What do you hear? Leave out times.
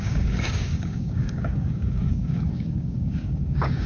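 Small water sounds at the side of a small boat on calm sea: scattered drips, light splashes and clicks over a steady low rumble.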